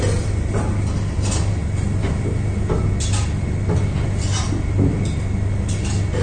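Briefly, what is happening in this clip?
A scalpel blade cutting along a banana peel: scattered small clicks and short scratches as the blade and gloved fingers work the skin, over a steady low hum.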